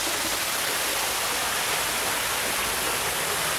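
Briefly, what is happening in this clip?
A decorative fountain's small waterfall, heard up close: water pouring and splashing steadily into the pool.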